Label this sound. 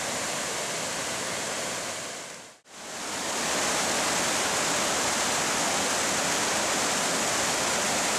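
river rapids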